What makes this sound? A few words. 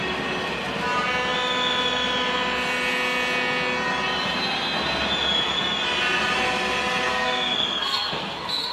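crowd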